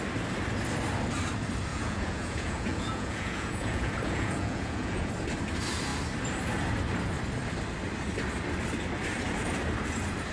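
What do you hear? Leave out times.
Double-stack intermodal freight train's cars rolling steadily past, a continuous rumble with the wheels clacking over the rails and now and then a brief wheel squeal.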